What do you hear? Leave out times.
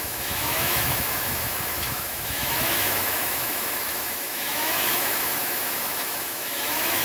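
Air rowing machine's fan flywheel whooshing as it is pulled hard.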